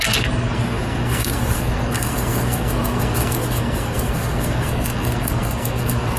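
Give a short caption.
Fingers digging dried flowers out of a tray of silica gel: faint scattered clicks and fine gritty ticking of the crystals.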